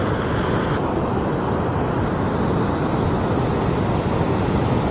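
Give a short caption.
Ocean surf breaking and washing on a beach, a steady noise with wind on the microphone.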